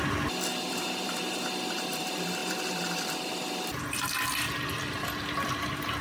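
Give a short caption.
A steady, fairly quiet hiss with a faint hum, like water or kitchen background noise, with a few light knocks and clatters as a lemon is cut on a plastic cutting board and a plastic container is handled.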